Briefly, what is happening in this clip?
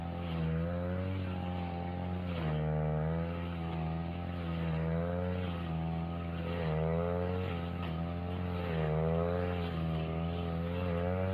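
Backpack two-stroke brush cutter running at high speed, its metal blade cutting through thick grass. The engine pitch keeps rising and dipping as the blade swings through the grass.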